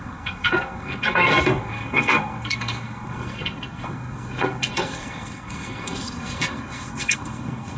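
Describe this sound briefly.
Scattered metallic clicks and knocks of a brake caliper bracket being handled and seated over a brake rotor.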